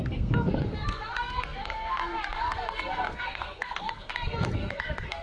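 Overlapping shouts and calls from several voices across an open field, with many sharp clicks and low rumbling gusts of wind on the microphone near the start and again around four and a half seconds in.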